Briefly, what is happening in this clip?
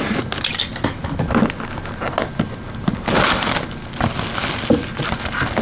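Plastic shrink-wrap crinkling and tearing as it is pulled off a sealed football trading card box, with clicks and taps of the cardboard box being handled.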